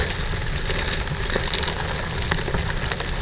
Vyzuonos, Lithuania, a bough in a river - a bough in a river
contact microphone recording. a bough fallen into the river
28 March 2012, ~17:00